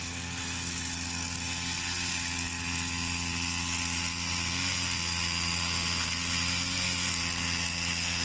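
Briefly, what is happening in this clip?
A remote-control lawn mower's 35cc two-stroke petrol engine running fast as it cuts grass.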